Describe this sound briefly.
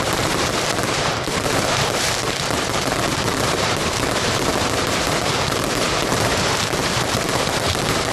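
Fireworks going off in a dense, unbroken barrage.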